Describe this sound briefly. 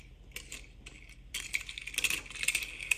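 Small toy police car's wheels rolling and rattling as it is pushed by hand over a tiled floor and up a plastic track.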